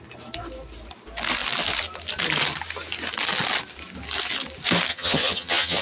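Plastic packaging of suit sets crinkling and rustling in irregular bursts as the packets are handled and moved, starting about a second in, with a few sharper crackles about four and a half seconds in.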